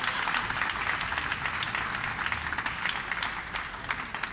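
Audience applauding: many hands clapping in a dense patter that thins out a little near the end.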